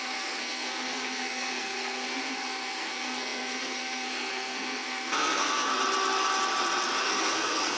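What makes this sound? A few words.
angle grinder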